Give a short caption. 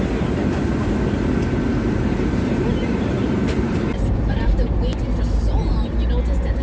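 Steady airliner cabin noise, a broad even rumble with a faint steady whine.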